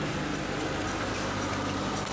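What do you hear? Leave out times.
Motor yacht's diesel engines running at low speed: a steady low hum made of several fixed pitches, under an even hiss.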